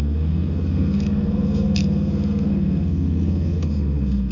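An engine running with a steady low rumble that swells and then eases off near the end, with a few faint clicks over it.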